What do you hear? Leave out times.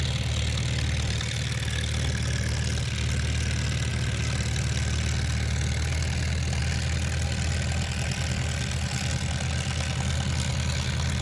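Antique farm tractor engine running steadily.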